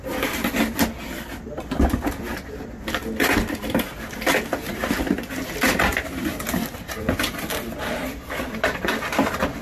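Cardboard shipping box being opened: a large knife slitting the packing tape, then the tape and cardboard flaps torn and packing paper handled by hand, in an irregular run of scrapes, rips and sharp crackles.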